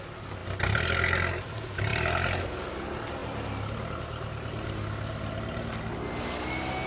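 Engine of a boxy Mercedes G-Class-type 4x4 working slowly up a steep, rutted dirt track: a low steady drone with two short surges, about a half and two seconds in.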